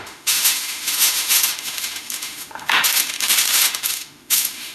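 A sheet of parchment paper rustling and crinkling in bursts as it is handled and spread out, with one sharper crackle about three seconds in. A low thump right at the start.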